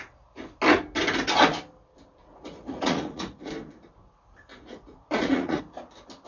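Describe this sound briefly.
Metal scribe scratching along a sheet-steel repair patch, marking out its cut line. It comes as irregular clusters of short scratchy strokes with brief pauses between them.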